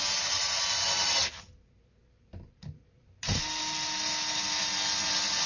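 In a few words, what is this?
electric screwdriver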